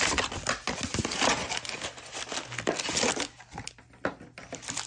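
Cardboard and wrapper packaging of a Panini Prizm mega box of trading cards being torn open and crinkled by hand. A string of sharp tearing crackles comes in the first three seconds, then quieter rustling handling.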